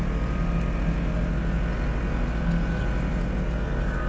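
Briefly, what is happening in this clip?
Massey Ferguson 4707 tractor's diesel engine running steadily under load while pulling a back blade through dirt ruts, heard from inside the cab.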